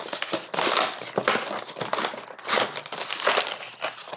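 An action figure's plastic and cardboard packaging being pried and pulled open: irregular crinkling and crackling, with a few sharp clicks.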